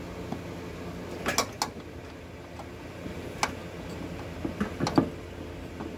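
Scattered metallic clinks and taps, a few at a time, as a bolt and steel nerf-bar bracket are worked into place and the bolt is started, over a steady low hum.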